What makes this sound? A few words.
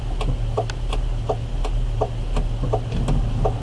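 turn signal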